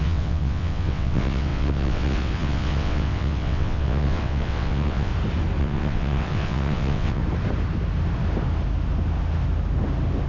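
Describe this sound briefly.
A 40-foot trawler's diesel engine running steadily underway, a low even drone, with water rushing past the hull and heavy wind noise on the microphone.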